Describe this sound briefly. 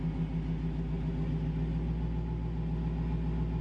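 Dodge Challenger Hellcat's supercharged 6.2-litre HEMI V8 running at low speed with light throttle as the car creeps up onto drive-on ramps.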